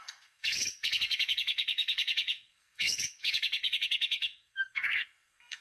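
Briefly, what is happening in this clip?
White-rumped shama (murai batu) singing loudly.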